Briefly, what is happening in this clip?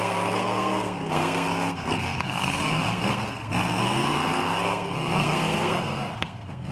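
Demolition derby cars' engines revving hard, their pitch rising and falling over and over.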